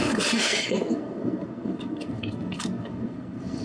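A person sipping and swallowing a drink from a can, with a short slurp in the first second, over the low hum of a moving car's cabin.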